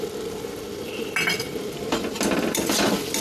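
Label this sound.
spatula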